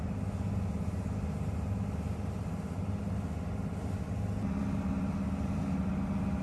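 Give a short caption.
Yanmar 6CX-ET six-cylinder marine diesel running steadily under way, a loud drone, with the water of the wake rushing along the hull.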